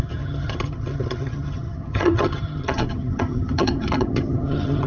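Sharp clicks and knocks of hands working small plastic parts and fittings on a condensate pump, several in quick succession from about two seconds in, over a steady low hum; a faint steady tone joins the hum about three seconds in.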